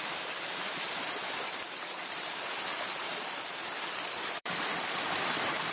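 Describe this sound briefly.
Small waterfall pouring in thin streams over mossy rock: a steady splashing hiss of falling water, broken by four brief gaps.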